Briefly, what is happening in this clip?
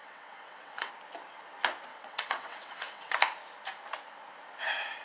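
Magazine and brochure pages being turned and handled on a table: a run of short, crisp paper crackles and taps.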